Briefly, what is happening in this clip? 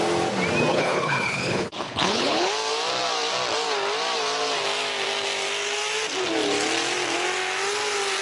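Mud truck engines at full throttle through a mud pit.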